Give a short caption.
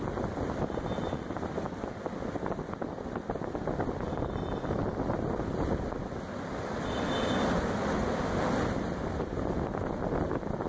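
Alugen 6K-I ST portable evaporative air cooler running, its fan blowing a steady rush of air into the microphone that swells and eases like gusts of wind.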